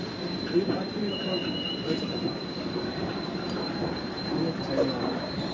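Passenger lift travelling between floors, its machinery giving a steady rumble with a thin high whine over it; a short higher tone sounds about a second in.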